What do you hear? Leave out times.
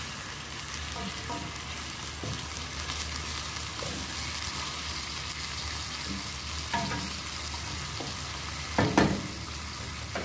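Chicken pieces and sliced red onion sautéing in a stainless steel pot with a steady sizzle, stirred with a wooden spoon that scrapes and knocks against the pot now and then.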